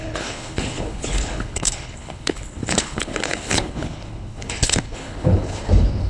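Packaging of a blind-bag toy being handled and opened: the packet and a small wrapper crinkle and rustle in the hands, with scattered sharp crackles and a few dull bumps near the end.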